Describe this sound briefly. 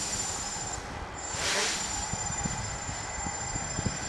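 Electric quadcopter's motors and propellers buzzing in flight, heard as a steady hiss with a thin high whine.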